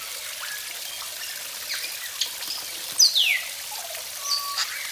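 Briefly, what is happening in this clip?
Water trickling steadily down a small rock waterfall, with many short, sharp bird whistles and chirps scattered over it, each sliding up or down in pitch.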